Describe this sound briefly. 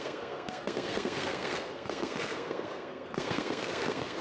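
Aerial fireworks bursting in a dense, unbroken barrage of rapid bangs and crackle.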